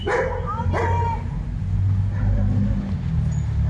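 A dog barking twice, about a second apart, near the start, over a steady low rumble.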